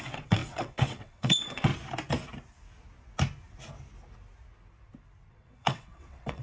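Small cups knocked and slid about on a board during a shell game: a quick run of about six clacks, then a single knock, then two more near the end as a cup is tapped by a dog's paw and lifted.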